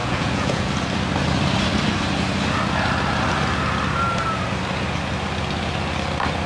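A motor vehicle's engine running steadily, with one sharp click about six and a half seconds in.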